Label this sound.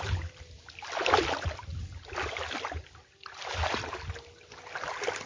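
footsteps in water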